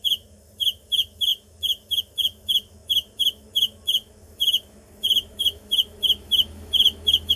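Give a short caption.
A male cricket calling.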